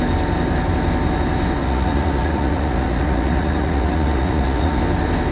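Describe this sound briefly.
A Hastings DEMU power car's English Electric 4SRKT four-cylinder diesel engine running steadily, heard from the driving cab, a deep even rumble with a thin steady high whine over it.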